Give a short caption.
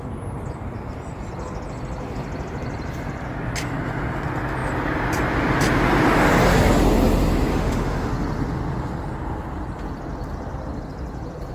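A car driving past on a paved road.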